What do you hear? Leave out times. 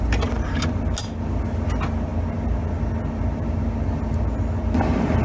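Vintage bench valve refacing machine running, its motor and grinding wheel going steadily.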